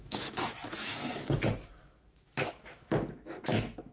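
A cardboard subscription box being opened and handled: a scraping rustle in the first second or so, then several sharp knocks and thumps of the cardboard.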